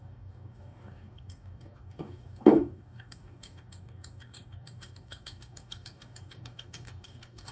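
Finned aluminium cylinder barrel of a Honda Benly 110 engine being worked off its studs by hand: one dull knock a little over two seconds in, then a run of quick, light metallic clicks as the barrel slides along the studs.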